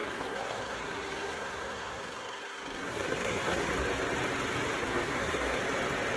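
O gauge model freight train rolling along three-rail track, a steady clattering rumble of wheels and cars. It dips briefly about two and a half seconds in and then comes back louder.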